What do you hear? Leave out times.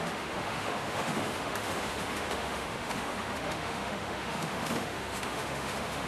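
Steady wind and lake-water noise, with a low, even hum underneath and a few faint clicks.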